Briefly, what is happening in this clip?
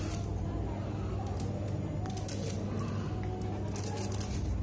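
Lhasa Apso's claws clicking and scuffing on a marble floor as it moves about, over a steady low hum.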